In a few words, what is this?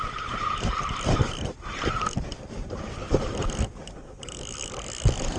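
fishing reel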